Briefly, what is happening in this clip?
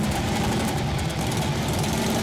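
Air-cooled VW Beetle flat-four engine running through a single-pipe stinger exhaust as the car drives slowly past, the engine note wavering slightly with light throttle.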